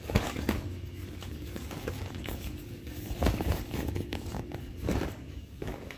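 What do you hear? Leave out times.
Vinyl inflatable toys and plastic packaging crinkling and rustling as they are handled and shifted about, in irregular bursts with a few sharper clicks.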